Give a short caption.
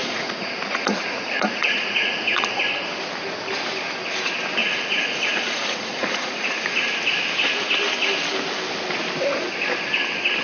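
Outdoor ambience of chirping in repeated short trains of rapid pulses, over a steady high-pitched insect drone.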